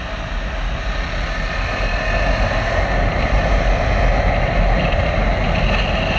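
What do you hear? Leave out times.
KTM 390 Adventure's single-cylinder engine running as the motorcycle rides along a wet road, with wind rush over the microphone.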